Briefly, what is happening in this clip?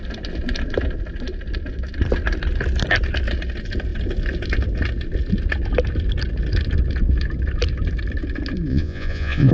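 Underwater sound picked up by a diving camera.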